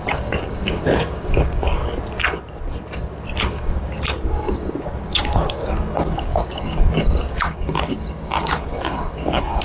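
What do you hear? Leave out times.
A person chewing and smacking on soft braised milkfish eaten by hand, with many short wet mouth clicks scattered throughout.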